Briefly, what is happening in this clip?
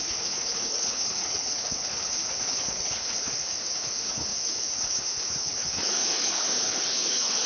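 Steady rushing hiss with no distinct events, heard from behind glass.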